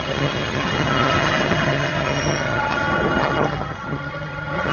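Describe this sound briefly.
Steady engine and road noise heard from inside a moving car in city traffic.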